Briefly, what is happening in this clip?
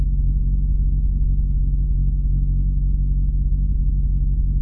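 Volvo 940 rally car's engine idling steadily at an unchanging pitch, heard from inside the cabin.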